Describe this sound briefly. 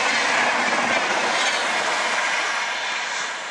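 WAP7 electric locomotive and its passenger coaches passing at about 130 km/h.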